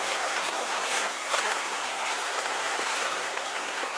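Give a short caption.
Moving water: a steady, even rush with small splashy ticks scattered through it, swelling gently now and then.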